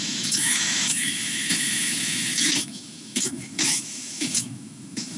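A block eraser wiping marker off a whiteboard: a steady scrubbing hiss for the first few seconds, then several short, separate swipes.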